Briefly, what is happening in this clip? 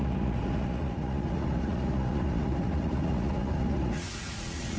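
British Rail Class 50 diesel locomotive's English Electric 16-cylinder engine running steadily.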